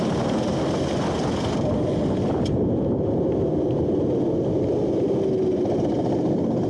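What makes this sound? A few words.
go-kart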